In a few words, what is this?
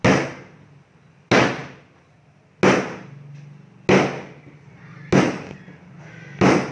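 dough slamming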